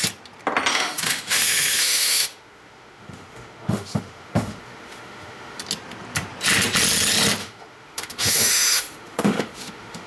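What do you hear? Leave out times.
Cordless impact driver backing out the bolts of a bracket on a Ford FS10 AC compressor, in short bursts.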